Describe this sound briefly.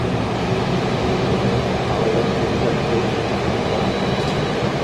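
Steady, distant rumble of a four-engined Airbus A340 jet airliner passing high overhead.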